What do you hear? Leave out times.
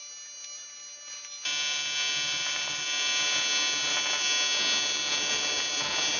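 AC TIG arc on 1/4-inch aluminum from a PrimeWeld TIG225x, buzzing steadily as filler rod is fed into the puddle. The buzz's tone changes abruptly several times.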